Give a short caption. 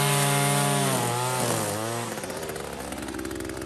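Gas-powered string trimmer running at high revs, its engine pitch dropping back and rising again several times as the throttle is eased and opened while cutting grass.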